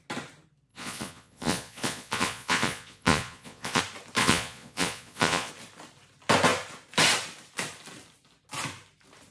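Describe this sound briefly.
Xpel Tracwrap temporary protective film being peeled off car paint: the adhesive tape crackles and the plastic film crinkles in long runs of rapid, sharp clicks, broken by a few brief pauses.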